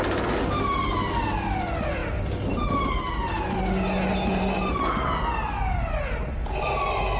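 Starship alarm sounding in the film soundtrack: a wailing tone that falls in pitch, repeated about every two seconds.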